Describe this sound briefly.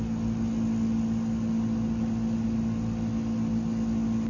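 Steady low mechanical hum of a motor or engine running, holding one pitch throughout.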